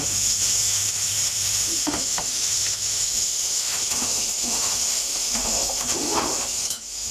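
Steady sizzling hiss of beef mince patties (keema tikki) shallow-frying in oil in a pan, with a few light clicks and knocks; the hiss breaks off briefly about six and a half seconds in.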